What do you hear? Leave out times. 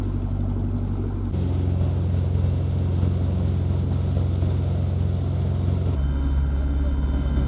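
Fishing boat's engine running steadily at cruising speed, a low hum.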